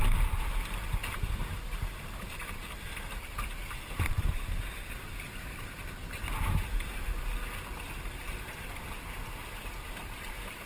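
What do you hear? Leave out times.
Small sailboat under sail: water washing along the hull with a steady low wind rumble on the microphone, broken by a few louder low thumps.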